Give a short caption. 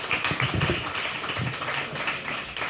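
Audience applauding: a steady patter of many hands clapping.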